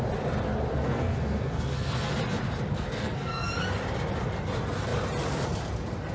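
Double-stack intermodal freight train's well cars rolling past: a steady rumble of steel wheels on the rails, with a brief high-pitched squeal about three and a half seconds in.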